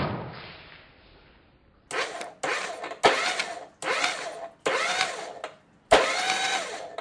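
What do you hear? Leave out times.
Honda BF25 four-stroke outboard turned over on its starter motor with the spark plugs out, to clear water from the cylinders of the drowned engine. A sharp click.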